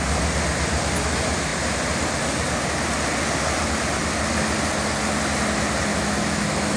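Steady rush of a swollen, muddy river running through rapids. A faint low hum joins about three seconds in.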